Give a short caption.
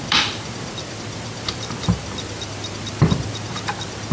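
Irregular small metallic clicks and taps as hand tools work on the metal frame of a Ford Explorer power seat track.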